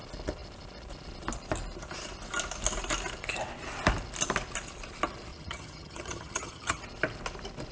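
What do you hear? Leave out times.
Scattered small plastic clicks and rattles as the fuel-injector harness connectors are squeezed and popped off a motorcycle throttle body, with the parts knocking against a plastic tub.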